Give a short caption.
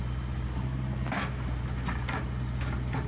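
Mini excavator's diesel engine running steadily while its bucket works demolition debris, with scattered knocks, cracks and clattering of broken wood and siding.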